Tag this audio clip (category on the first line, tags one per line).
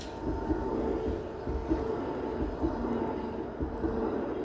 Sound effects > Vehicles
transportation
tramway
vehicle